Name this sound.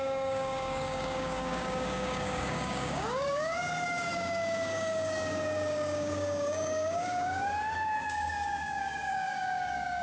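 fire engine siren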